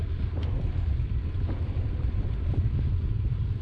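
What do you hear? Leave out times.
Wind buffeting the microphone of a bicycle-mounted camera over the steady rumble of bicycle tyres rolling along an asphalt towpath, with an occasional click from the bike.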